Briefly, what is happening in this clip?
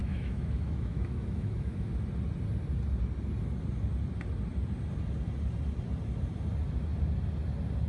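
Steady low rumble of an airliner's jet engines and rushing air, heard from inside the passenger cabin on final approach.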